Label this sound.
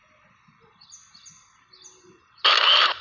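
bird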